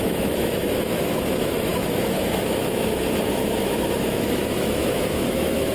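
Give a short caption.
Rental go-kart engines running hard, heard close from on board a kart; the engine note rises and falls again and again as the throttle is worked through the corners.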